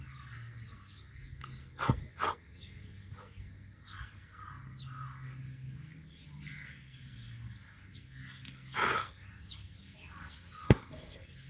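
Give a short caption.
Outdoor ambience of faint bird chirping over a low hum, broken by a few sudden loud sounds.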